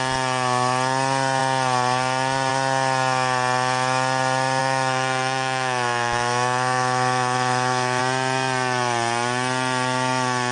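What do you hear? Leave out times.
Stihl 070 two-stroke chainsaw ripping lengthwise through a log, the engine held at a steady pitch under load.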